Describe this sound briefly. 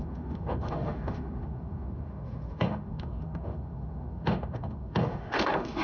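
Plastic clicks and rattles from a washing machine's water inlet valve being handled while the wire connector is worked off its solenoid coil. A few scattered sharp clicks.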